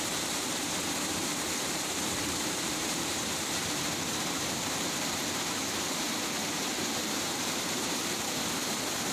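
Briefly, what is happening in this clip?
Heavy tropical rain pouring down steadily.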